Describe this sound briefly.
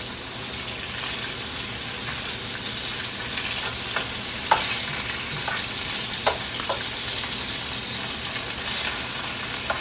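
Bacon frying in a pot.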